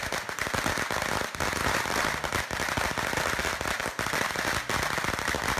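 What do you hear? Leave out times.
A string of firecrackers going off in a loud, fast, unbroken rattle of bangs.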